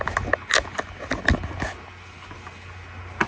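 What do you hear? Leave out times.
Handling noise of things being picked up and moved.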